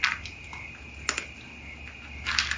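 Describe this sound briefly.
Cat crunching dry kibble from a plastic bowl.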